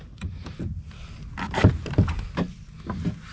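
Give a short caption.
Irregular knocks, taps and rustles of a fish and tackle being handled aboard a plastic fishing kayak, over a low steady rumble.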